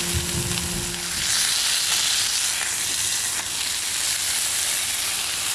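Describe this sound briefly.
Cheese sizzling as it melts and fries in a hot square cast-iron skillet over a gas burner; the hiss eases off slowly.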